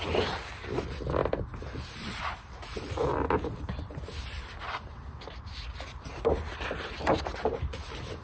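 Pages of an oversized hardcover art book being turned and pressed flat by hand: paper rustling and sliding in a run of soft sweeps, with a sharp tap about six seconds in.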